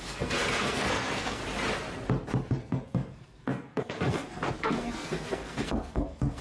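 Plastic bags and cardboard rustling, then a run of irregular knocks and clatters as boxes and stored things are shifted about.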